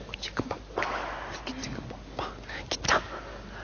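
A soft, whispered voice and breathing, with a few light clicks and one sharper click about three seconds in.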